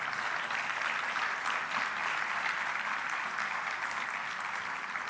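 Seated audience applauding steadily, the clapping easing off slightly toward the end.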